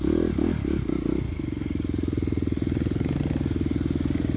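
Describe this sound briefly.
Off-road dirt bike engine running under load on a rough trail.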